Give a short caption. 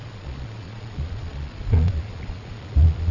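Soft handling noise of gloved hands and pliers working small VRO fuel-pump parts on a towel-covered table: irregular low bumps with a few slightly harder knocks, over a steady low hum.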